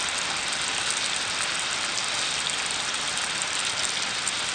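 Vegetable soup heating in a pan on the stove, giving a steady hiss as it comes to the boil.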